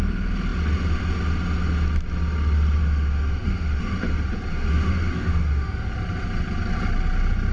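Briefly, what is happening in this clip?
Vehicle engine running while driving, over a steady low rumble, its pitch rising and falling several times.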